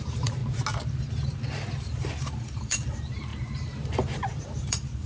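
Metal spoon scooping rice and tapping against a plastic tub and small rice bowls: a few scattered sharp clinks, the loudest about halfway through, over a steady low hum.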